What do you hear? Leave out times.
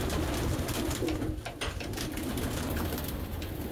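A loft full of domestic pigeons cooing continuously, with scattered short rustles and knocks, in an enclosed room.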